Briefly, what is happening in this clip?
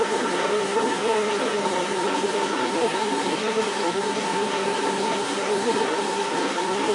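Steady machine hum with several held tones over an even hiss, unchanging throughout.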